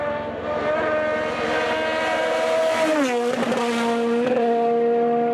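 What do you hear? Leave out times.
Rally car approaching at speed, its engine note climbing steadily.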